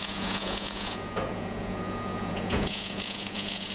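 MAG (metal active gas) welding arc striking in two bursts: one of about a second at the start, then another from about three seconds in, as tack welds are laid on a steel box-section joint. A steady low hum from the welding set runs underneath.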